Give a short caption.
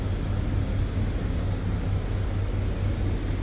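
Steady low rumble with an even hiss over it: the background noise of a large hall, with no distinct event.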